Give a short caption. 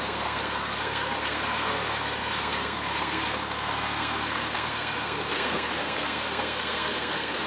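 Steady hiss of steam from Bulleid West Country class steam locomotive 34027 Taw Valley, with a low, even hum underneath and no exhaust beat.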